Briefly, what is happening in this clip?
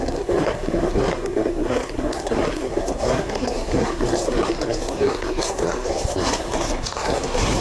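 Soft powdery ice being bitten and chewed, a continuous run of dense crunching and crackling, with hands scraping and squeezing the ice in a metal bowl.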